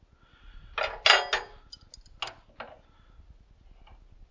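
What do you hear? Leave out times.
Metal hydraulic hose fittings and hand tools being handled.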